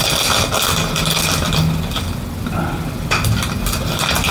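Small clear plastic bag of wires crinkling and rustling as it is handled. The rustles come in short irregular spells, most of them in the first second and a half, with a few more later on.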